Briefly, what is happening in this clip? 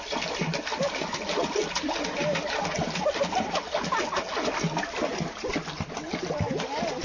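Water splashing and churning without a break as a Labrador puppy paddles its legs in a small pool.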